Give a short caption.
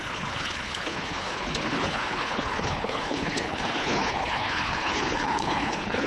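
Specialized Rockhopper hardtail mountain bike ridden along a trail: steady tyre rumble broken by frequent clicks and rattles over bumps.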